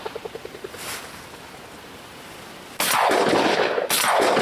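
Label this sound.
shotgun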